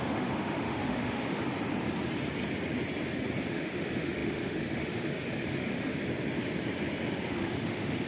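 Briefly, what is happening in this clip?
River water rushing over rocky rapids and a small cascade over a rock ledge.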